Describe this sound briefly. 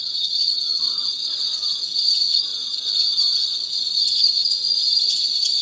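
Japanese wind bells (fūrin), hung by the hundred, tinkling lightly in the breeze.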